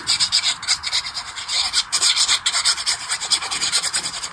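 Tip of a liquid glue bottle rubbing and dabbing along a strip of cardstock as glue is applied, a faint, irregular scratching.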